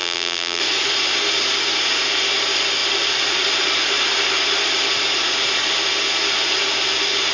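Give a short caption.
A DC TIG welding arc on steel plate hissing steadily under a faint machine hum.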